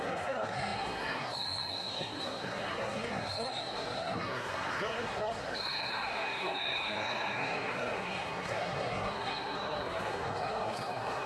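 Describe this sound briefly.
Echoing sound of a basketball game in a large gym: a ball bouncing on the hardwood court and unclear voices of players and onlookers. High sneaker squeals come several times.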